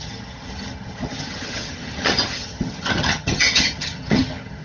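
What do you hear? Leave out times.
Handling noise.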